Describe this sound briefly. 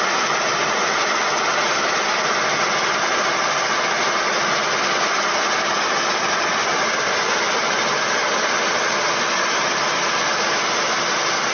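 Combine harvester engine running steadily at working speed, a constant drone with a few steady tones over a noisy whir.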